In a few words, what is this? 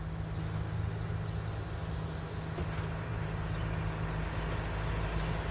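track maintenance machine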